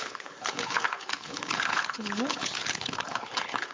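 Plastic snack bag crinkling while corn sticks are tipped out of it into a plastic lunchbox, a dense crackle throughout.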